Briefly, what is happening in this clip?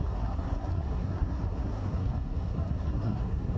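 Cruiser motorcycle running steadily at road speed, heard from a handlebar-mounted camera, with a heavy low rumble of wind on the microphone over the engine's faint steady hum.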